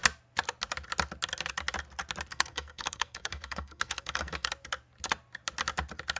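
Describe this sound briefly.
Fast, continuous typing on a Fantech MaxPro MK853 full-size mechanical keyboard with red linear switches.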